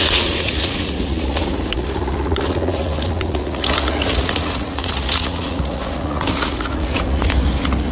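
Dry leaves, twigs and brush crunching and crackling underfoot as a person scrambles down a steep, overgrown creek bank, in many short irregular crackles. Under it runs a steady low rumble with a faint steady hum.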